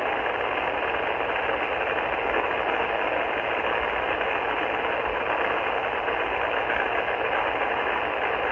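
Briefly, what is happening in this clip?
Steady shortwave static hiss from an Icom IC-R30 receiver in upper-sideband mode, tuned to the 8918 kHz aeronautical channel, with no transmission heard.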